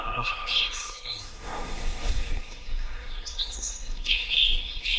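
A held, amplified note with a stack of harmonics, the end of the call to prayer from the mosque loudspeaker, fades out in the first second. Then a brief rush of noise and scattered high bird chirps.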